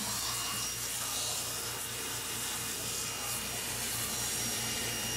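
Steady hiss of a shower sprayer running water onto a Samoyed's thick, water-resistant coat during a bath.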